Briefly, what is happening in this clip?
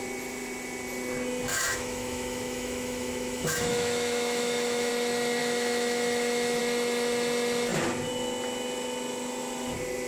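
The 7.5 kW hydraulic pump of a Durma HAP 2580 CNC press brake hums steadily, with sharp clicks and knocks as the sheet is set and the ram is brought down.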